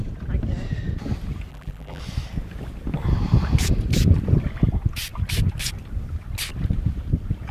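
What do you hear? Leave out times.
Wind buffeting the microphone in a steady low rumble.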